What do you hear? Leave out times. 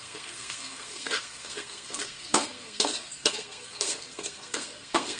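Chopped red onion tipped into hot oil and garlic in a metal wok, setting off a sudden loud sizzle that keeps frying.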